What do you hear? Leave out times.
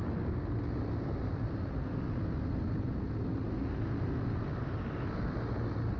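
Paramotor engine and propeller running steadily in flight, a constant drone with wind noise over it.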